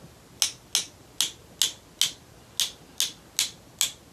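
One paintbrush tapped sharply against the handle of another, about ten crisp clicks at roughly two a second, spattering paint to flick star dots onto wet watercolour.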